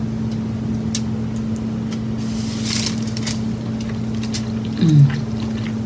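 Close-up eating sounds from someone eating sauce-covered lobster: scattered wet mouth clicks, a brief wet smack about two and a half seconds in, and a short hummed "mm" about five seconds in, over a steady low hum.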